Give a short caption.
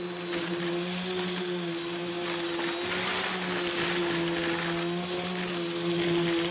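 Bissell vacuum cleaner running with a steady motor hum.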